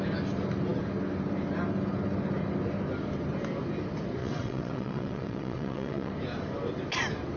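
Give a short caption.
Bus running along a road, heard from inside the cabin: a steady engine and road hum whose pitch shifts as it drives.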